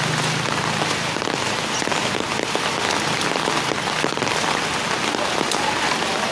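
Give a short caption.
Rain falling, an even hiss with many sharp drops striking hard surfaces throughout.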